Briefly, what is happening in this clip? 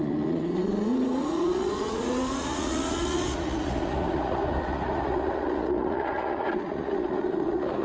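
6000 W 72 V electric motor on a mini bike whining as it accelerates, its pitch rising several times.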